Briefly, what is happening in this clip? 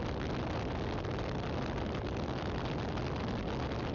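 Steady rush of wind and road noise from a moving car, picked up by a camera mounted on the car's hood, with wind buffeting the microphone.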